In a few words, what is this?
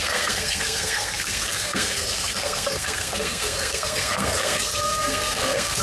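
water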